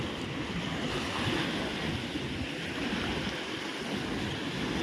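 Small lake waves breaking and washing onto a shore of dark sand and pebbles, a steady rushing, with wind buffeting the microphone.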